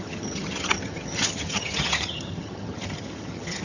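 Patas monkey feeding in thorny whistling-thorn acacia twigs: crisp crunching, crackling and rustling in short irregular clicks, the loudest about one and a half seconds in. A faint high chirp repeats in the first second or so.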